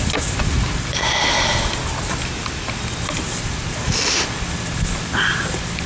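A sharp snap about a third of a second in and a fainter one about three seconds later, with breathy swishes between, from a burlap rag tied to a stick being swung and slapped against the grass.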